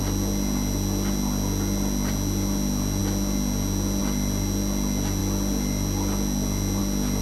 Maribor, Medvedova, Babica
night time at grandma house, fridge and clock sounds
Maribor, Slovenia, 20 November